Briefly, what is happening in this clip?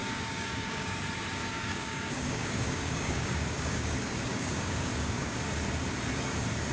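Steady hum and whine of a C-17 Globemaster III's on-board systems running on the ground, heard inside the cargo hold, with a high steady tone over a noisy rush.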